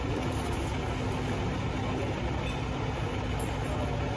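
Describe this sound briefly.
A heavy vehicle engine idling steadily, a low even drone with a constant hum.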